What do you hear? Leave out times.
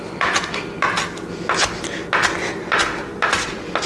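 Chef's knife chopping sun-dried tomatoes on a wooden cutting board.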